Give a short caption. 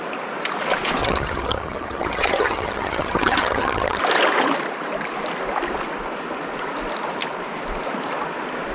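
Steady rush of a shallow, fast-flowing river, with a few sharp clicks over it.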